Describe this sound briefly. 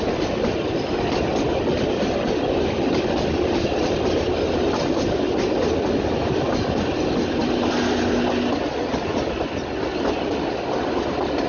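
Kalka–Shimla narrow-gauge toy train running.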